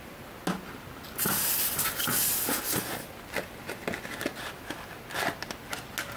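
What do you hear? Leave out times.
Scissors snipping open rubber balloons filled with small foam beads, with crinkling and tearing of the balloon rubber and scattered clicks as beads spill out.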